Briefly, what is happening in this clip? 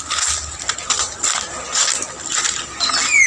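Footsteps crunching irregularly through dry leaves, twigs and brush.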